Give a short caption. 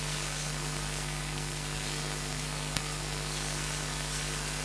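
Steady low electrical or mechanical hum, a constant drone with several fixed tones over faint hiss.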